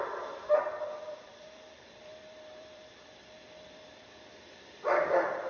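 Young long-coated German Shepherd barking at a vacuum cleaner: two sharp barks right at the start and two more near the end, over the steady hum of the running vacuum.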